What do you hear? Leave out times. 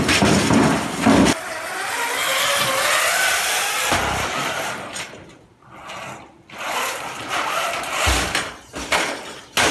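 An FRC robot's electric motors at work.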